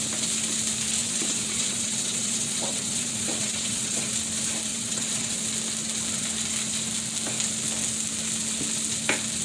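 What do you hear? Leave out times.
Green onions sizzling steadily in a hot skillet, over a steady low hum, with a knife tapping now and then on a wooden cutting board as onion is chopped.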